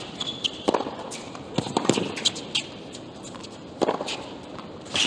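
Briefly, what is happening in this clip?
Tennis ball struck back and forth with racquets in a rally on a hard court: a serve.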